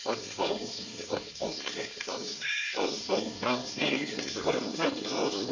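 Glee club singing on an old Decca 78 rpm record, the voices shifting in short phrases, with the record's surface clicks running through and a brief whistle-like tone about halfway.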